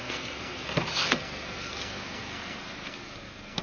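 A car door clicks open about a second in, followed by a couple of soft knocks, then another short click near the end, over the steady running of the idling car.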